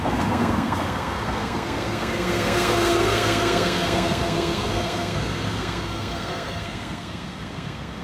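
A motor vehicle passing along the street amid city traffic noise. It swells to its loudest about three seconds in, then slowly fades.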